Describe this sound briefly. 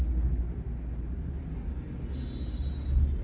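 JACK industrial lockstitch sewing machine running, stitching fabric.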